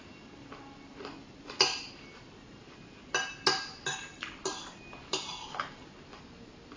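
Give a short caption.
Metal spoon and fork clinking and scraping against dishes while eating, in scattered short clinks that come in bunches.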